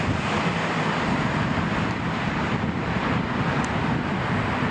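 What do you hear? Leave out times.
GWR Turbo diesel multiple unit pulling out and running away over pointwork, its underfloor diesel engines droning steadily under power while the wheels knock over the rail joints and crossings.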